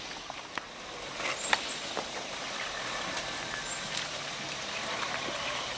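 Sand miners working a volcanic riverbed with hoes and shovels: scattered sharp clinks of tools striking stones over a steady outdoor hiss.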